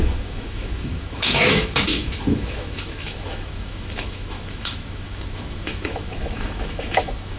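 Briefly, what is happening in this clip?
Sticky tape and boxboard being handled.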